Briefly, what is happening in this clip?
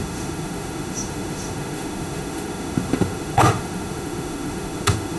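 Knocks and taps on a cardboard box as a cat plays inside it at a pom-pom toy poked through its holes.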